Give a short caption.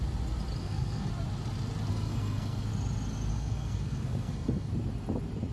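Steady low rumble of a moving bus's engine and road noise heard inside the passenger cabin, with passengers' voices over it.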